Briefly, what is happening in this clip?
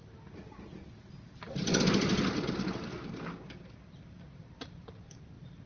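Single-cylinder Briggs & Stratton Model 8 engine on a 1950s David Bradley walk-behind tractor being pull-started.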